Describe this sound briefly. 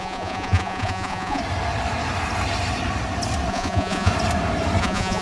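LNER A4 Pacific No. 60009 'Union of South Africa', a three-cylinder steam locomotive, approaching and running past at the head of its coaches, growing steadily louder.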